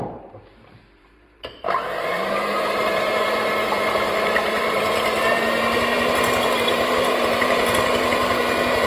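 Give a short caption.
Moulinex electric hand mixer beating egg whites and sugar for meringue in a glass bowl.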